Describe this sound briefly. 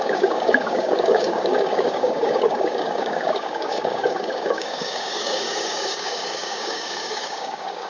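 Underwater sound picked up through a dive camera's housing.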